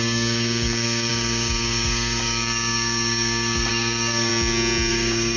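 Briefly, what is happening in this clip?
Hummingbird BRONC V1 wireless rotary tattoo pen running a 14-round shader at 9 volts through practice silicone: a steady motor hum with a little rattle.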